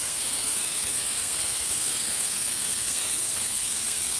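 Aluminium stovetop pressure cooker venting steam through its weighted valve: a loud, steady hiss that shows the cooker is at full pressure.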